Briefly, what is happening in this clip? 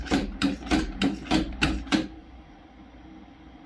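Xiaomi CyberDog 2 quadruped robot walking on a tile floor.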